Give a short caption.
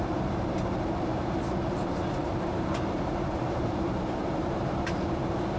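Cabin noise of a Boeing 737-800 in flight: the steady drone of its CFM56-7B turbofan engines and rushing airflow, with a constant low hum.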